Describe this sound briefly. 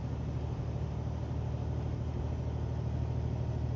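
Vehicle engine droning low with road and tyre noise, heard from inside the cab while driving.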